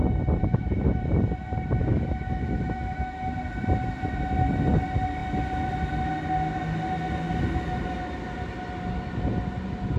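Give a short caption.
Passenger train hauled by a Newag Griffin (EU160) electric locomotive pulling away and rolling past at low speed: a steady rumble of coach wheels with repeated clicks over rail joints.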